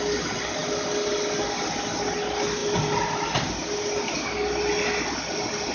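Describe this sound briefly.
HP wide-format printer running as it prints: a steady mechanical hum with one constant tone, and short higher whines coming and going as the print carriage shuttles back and forth across the media.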